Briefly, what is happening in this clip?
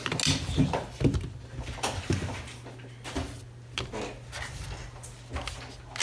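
Tara TM-9 and CZ P-10 F polymer-frame 9 mm pistols being worked by hand.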